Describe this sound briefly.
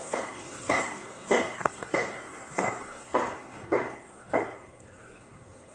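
Garden hose spraying water in a steady hiss.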